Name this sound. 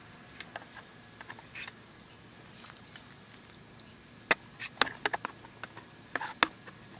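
camera handling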